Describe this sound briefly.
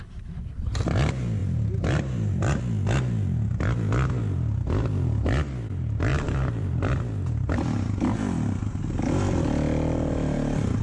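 Dirt bike engine heard from a camera on the bike.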